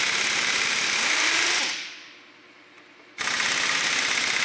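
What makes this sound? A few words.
impact wrench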